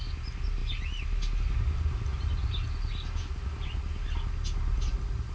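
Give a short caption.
Canaries giving short chirps and call notes, scattered throughout, over a steady low rumble.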